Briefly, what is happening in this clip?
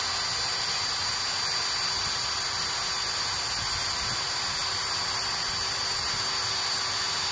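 DeWalt 18V cordless drill spinning up with a rising whine.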